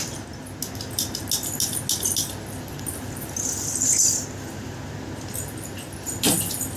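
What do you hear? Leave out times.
Oxidised-silver earrings with dangling metal beads clinking and jingling in short spells as they are handled on a display string.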